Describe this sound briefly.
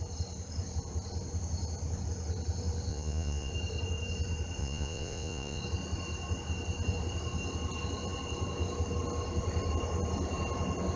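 Crickets and other insects chirring steadily over a low, steady rumble.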